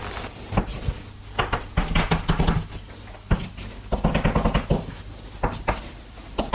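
Handwriting with a pen: a series of short taps and scratching strokes in several bursts, with pauses between them.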